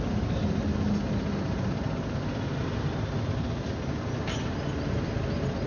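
A vehicle engine running steadily, the sound low and even, with a faint click about four and a half seconds in.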